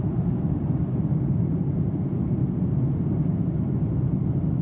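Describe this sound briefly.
Steady cabin noise of an Airbus A330-900 airliner in flight, a loud even rumble of engines and rushing air heard by the window seat.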